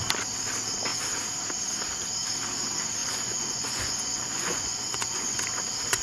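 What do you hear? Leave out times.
Steady high-pitched chorus of night insects, unbroken throughout, with a few faint taps here and there.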